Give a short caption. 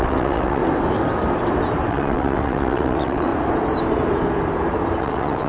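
Distant Boeing 737-500's CFM56 jet engines running at low power as it rolls along the runway after landing: a steady rumble and hiss. Faint bird chirps sound over it.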